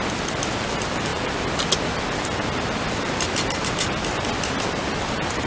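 Light clicks and knocks of plastic vacuum-cleaner dust-case parts being handled and set down in a ceramic sink, the loudest just before the end, over a steady hiss.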